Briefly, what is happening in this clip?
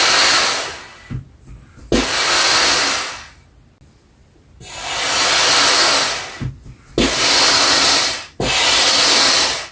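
Hand pump being worked stroke by stroke to inflate an Intex Wave Rider GP500 inflatable jet ski: each stroke is a rush of air.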